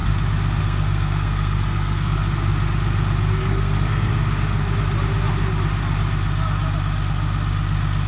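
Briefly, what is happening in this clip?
Heavy construction machine's diesel engine running steadily, a deep even engine note that hardly changes.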